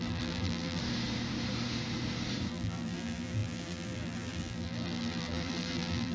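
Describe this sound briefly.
Steady machine hum with a constant low drone.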